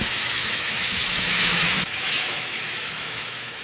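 Red wine sizzling and hissing as it boils hard in a hot aluminium pot around a browned beef shank, being cooked off. The hiss is steady and eases a little about halfway through.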